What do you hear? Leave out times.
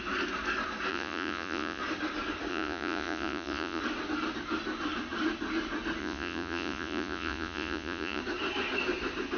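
F-scale model steam locomotive and its train running on the garden railroad track.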